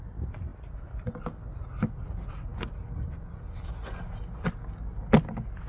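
Handling noise as a phone camera is picked up and propped in place: scattered clicks, taps and scrapes, with a sharp knock a little past five seconds in, over a low background rumble.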